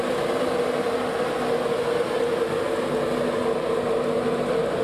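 Class 91 electric locomotive passing slowly, giving a steady electrical hum and a held whine over the rumble of the train.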